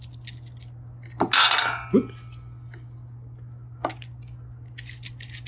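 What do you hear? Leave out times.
Small metal soldering-iron parts handled during a tip change.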